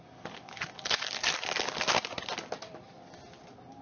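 A foil trading-card pack wrapper being torn open and crinkled: a run of rustling and crinkling starts about half a second in and lasts a little over two seconds, loudest in the middle, then fades to a few small rustles.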